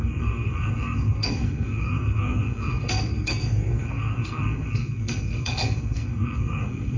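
Metal spoon and fork clinking and scraping against a ceramic plate while eating: scattered sharp clinks, the loudest cluster about three seconds in.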